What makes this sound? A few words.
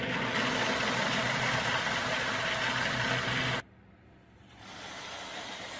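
water hose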